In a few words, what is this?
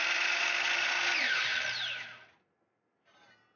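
miter saw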